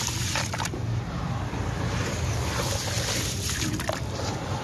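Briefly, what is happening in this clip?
Hands crumbling gritty sand-cement chunks into a basin of water and swishing through the muddy slurry: continuous sloshing and splashing with scattered small gritty clicks.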